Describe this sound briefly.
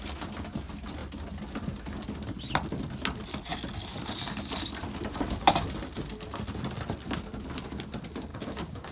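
Young racing pigeons making low calls and moving about a loft.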